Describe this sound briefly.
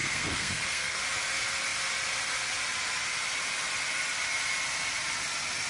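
A machine running steadily with a hiss and a faint whine, like an engine idling.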